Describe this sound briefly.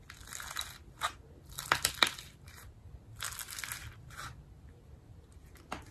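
Slime being stretched, squeezed and pressed by hand, including pink foam-bead slime (floam).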